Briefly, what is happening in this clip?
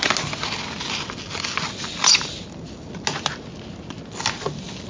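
ZIP System flashing tape and its paper release liner crinkling and crackling as they are handled and peeled apart.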